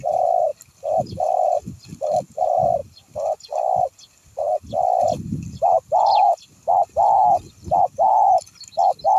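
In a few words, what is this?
dove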